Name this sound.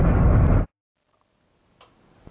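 car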